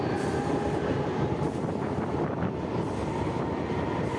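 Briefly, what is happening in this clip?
Mumbai suburban EMU local train running on a curve, heard from its open doorway: a steady rumble with a regular rail clatter and a long wheel squeal whose pitch slowly rises.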